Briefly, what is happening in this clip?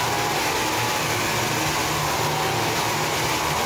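Handheld electric diamond-blade wall saw cutting into a concrete wall, a steady loud grinding run with a whine that wavers as the blade works in the cut.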